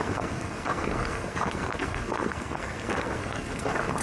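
Footsteps on sandy, gravelly dirt: irregular sharp scuffs, the strongest about once a second with lighter ones between.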